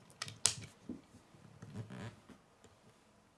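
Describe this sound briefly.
Scattered sharp plastic clicks and taps of Lego pieces being pressed together and a small Lego truck being handled on a wooden table, about a dozen in all.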